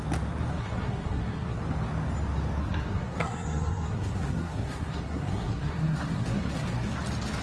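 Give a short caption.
Street traffic: a steady rumble of car engines and tyres on the road.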